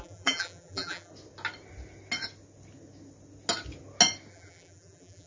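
A metal utensil clinking against a white ceramic bowl as a cucumber, tomato and onion salad is tossed: about eight sharp clinks at irregular times, the two loudest a little past halfway.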